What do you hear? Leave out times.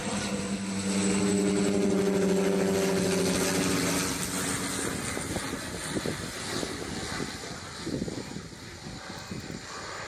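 A small twin-engined propeller plane passes overhead.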